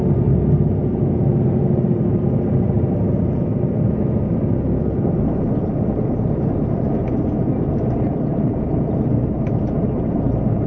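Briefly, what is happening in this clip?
Neoplan N 4416 Centroliner city bus heard from inside while driving: a steady engine and road rumble.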